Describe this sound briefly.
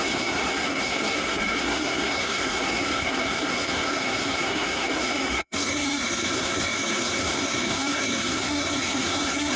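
KitchenAid Classic Plus stand mixer running at medium-high speed, its wire whisk beating egg yolks and sugar in a stainless steel bowl. A steady motor whine with the whisk rattling, growing louder in a few steps, with several sudden short breaks.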